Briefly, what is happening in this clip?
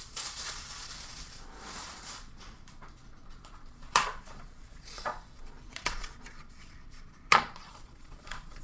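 Plastic wrapping being torn and crinkled off a cardboard hobby box of hockey cards, with rubbing and a few sharp knocks as the box is handled and set down.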